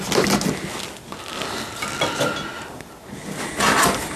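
Cardboard box being opened: a blade slitting the packing tape with sharp scratchy scrapes, then the cardboard top flap pulled up with a louder rustling scrape about four seconds in.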